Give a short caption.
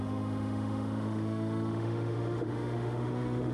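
A 25 HP Yamaha two-stroke outboard motor running at speed, its note steady.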